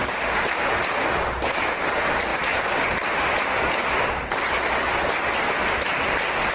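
A crowd of people clapping: steady applause.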